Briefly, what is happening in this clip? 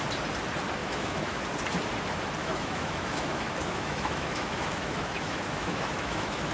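Steady rain falling, with many separate drops heard pattering.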